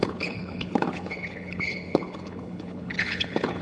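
Tennis rally on a hard court: sharp strikes of racquet on ball about a second apart, with brief high squeaks of tennis shoes on the court between them.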